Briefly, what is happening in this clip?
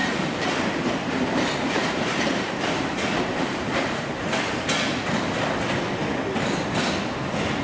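London Underground Circle Line train running, its wheels clicking and clattering over the rails in an irregular stream.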